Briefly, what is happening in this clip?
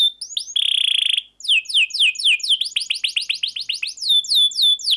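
Domestic canary singing. It opens with scattered single sharp rising chirps and pauses between them.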